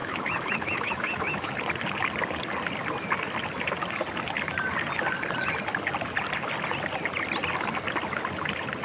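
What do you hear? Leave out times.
A babbling river, its water trickling and splashing in a steady, dense rush.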